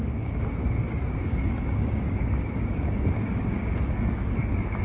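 Steady low rumble of city street noise, mostly distant traffic, with a faint steady high-pitched tone running through it.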